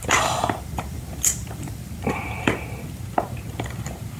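Makeup containers being handled: a handful of sharp clicks and taps, with a short rustle after the first.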